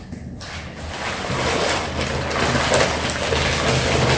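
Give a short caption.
Newspaper wrapping crinkling and rustling as an item is unwrapped by hand.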